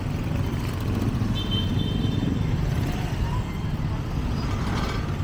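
Busy city street ambience: a steady rumble of motor vehicle engines in traffic, with a brief thin high tone about a second in.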